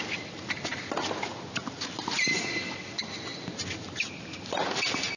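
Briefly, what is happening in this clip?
Tennis rally on a hard court.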